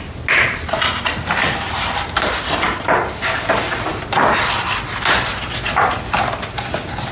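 Paper pages of a hardcover picture book being handled and turned by hand: a string of faint, short rustles and swishes, the sharpest about half a second in.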